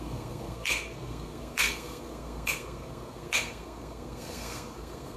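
Four sharp clicks, evenly spaced about a second apart.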